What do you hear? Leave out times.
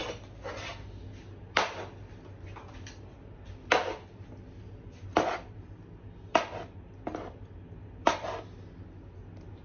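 Sharp clacks of a utensil knocking against a plastic food container and dishes, about fifteen in all at irregular spacing, some in quick pairs.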